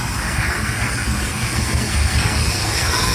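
Wind buffeting the microphone: a low, irregular rumble.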